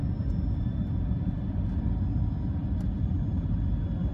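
Cabin noise of a Boeing 747SP on final approach: the jet engines and rushing airflow make a steady low rumble, with a faint high whine over it.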